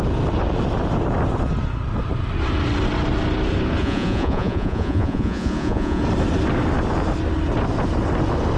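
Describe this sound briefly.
Honda Super Cub C125's single-cylinder four-stroke engine and exhaust while riding, the engine note rising and falling with speed. Wind rumbles on the microphone.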